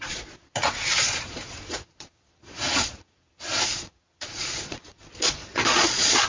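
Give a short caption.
Dry hay rustling in short, irregular bursts with quiet gaps between them.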